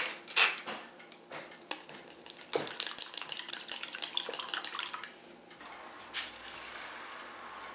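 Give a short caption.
A run of kitchen sounds: sharp taps of an egg and utensils against a ceramic bowl and dishes.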